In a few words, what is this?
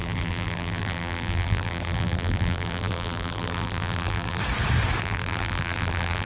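fountain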